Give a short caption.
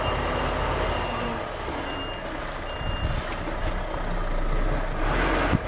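Lorry's reversing alarm sounding steady, evenly spaced beeps over the running diesel engine as the truck backs up.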